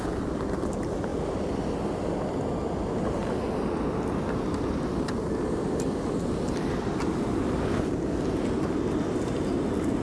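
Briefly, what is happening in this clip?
Steady rush of water pouring over a low dam weir, mixed with wind on the microphone, with a few faint clicks.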